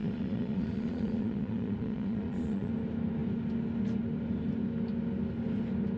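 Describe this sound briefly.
Volvo excavator's diesel engine and hydraulics running steadily, heard from inside the closed cab, as the grapple swings and works into a brush pile, with a constant low hum.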